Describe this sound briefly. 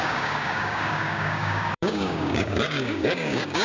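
Car engines running as cars pull away, one rising slowly in pitch as it accelerates.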